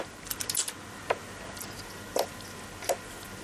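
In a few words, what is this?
workshop handling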